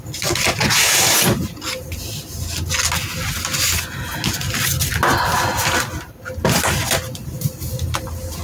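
Metallic colored pencil scratching on paper as it is swatched. A loud rustling scrape comes about half a second in, with scattered clicks from pencils being handled.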